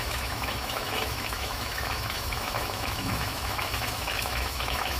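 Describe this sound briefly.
Spareribs and potatoes simmering in gravy in a nonstick pan, bubbling steadily as the gravy reduces and thickens, over a low steady hum.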